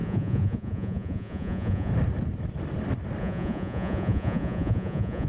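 Wind buffeting a camcorder's built-in microphone: an uneven low rumble with no let-up.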